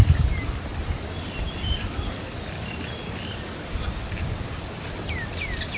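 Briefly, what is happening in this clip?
Outdoor ambience with small birds calling.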